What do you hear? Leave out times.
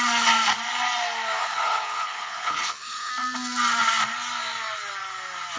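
Small electric hand drill running and boring a row of holes in a hard plastic model car body shell; its whine sags in pitch again and again as the bit bites into the plastic.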